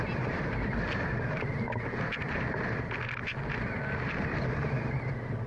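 Wind rumbling and buffeting on the microphone as a steady noise, with faint distant sounds of a football game in play.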